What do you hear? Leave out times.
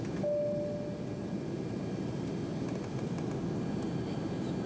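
Steady, even drone of an Airbus A340-600 airliner cabin.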